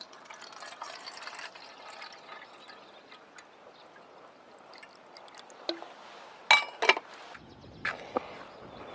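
Liquid fuel trickling into the priming cup of a box-type liquid-fuel camping stove, then a few sharp metallic clinks, the loudest two close together about six and a half seconds in.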